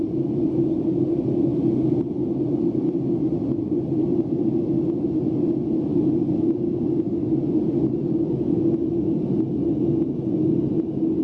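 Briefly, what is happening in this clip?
Steady cabin noise of a jet airliner in flight: the engines and rushing air heard from inside the cabin as a loud, unchanging low drone.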